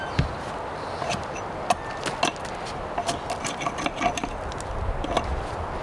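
Irregular sharp wooden knocks and clicks from wood being handled and struck on a wooden chopping block, the strongest about one and a half seconds in and again near the end.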